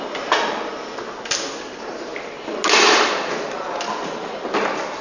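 Foosball ball and rods in play: sharp single clacks of the ball being struck and hitting the table walls, roughly one a second, with the loudest bang about two and a half seconds in.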